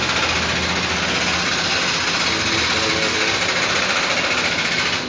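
Loud, rapid mechanical hammering of a power tool, running steadily for about five seconds and then stopping abruptly.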